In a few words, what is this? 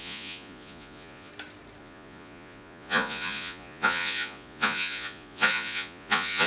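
spatula scraping griddle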